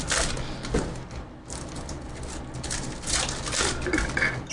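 Foil wrapper of a Bowman University Chrome basketball card pack being torn open and crinkled by hand, in several short bursts of tearing and rustling.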